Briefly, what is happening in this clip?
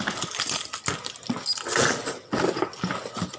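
Handling noise from a phone being carried and moved about: scraping, rustling and sharp clicks and knocks, with a few louder knocks.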